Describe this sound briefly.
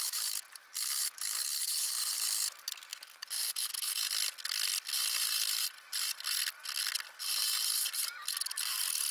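Coarse wood rasp scraping a cherry hatchet handle in quick, repeated rasping strokes with short breaks between them.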